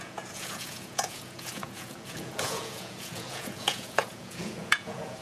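Metal spoon mixing minced raw meat in a stainless steel bowl: soft squelching with several sharp clinks of the spoon against the bowl.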